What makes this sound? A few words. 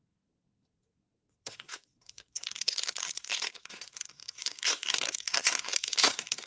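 card pack wrapper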